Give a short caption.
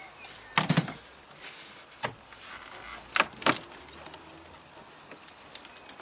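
Plastic air intake parts of a car engine being handled: about six separate clicks and knocks as the intake hose and round air filter housing are worked by hand.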